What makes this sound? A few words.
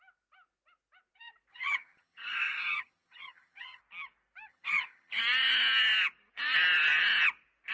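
waterfowl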